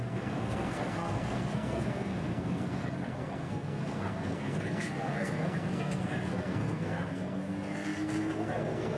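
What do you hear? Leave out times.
Race car engines running throughout.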